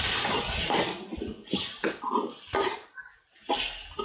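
Onions frying in oil in an aluminium pot, a sizzling hiss that fades after about a second, while a metal spoon stirs them and knocks and scrapes against the pot several times.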